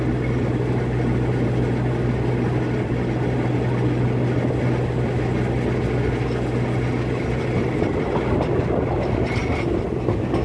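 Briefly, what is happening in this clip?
Diesel railcar running along the line, heard from inside the carriage: a steady low engine hum under wheel and rail noise.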